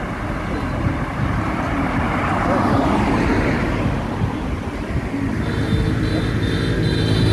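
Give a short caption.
Road traffic passing on a street.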